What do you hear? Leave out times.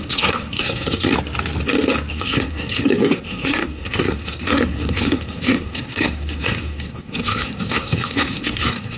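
Teeth biting and crunching a slab of hard clear ice.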